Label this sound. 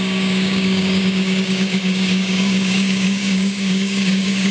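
diesel truck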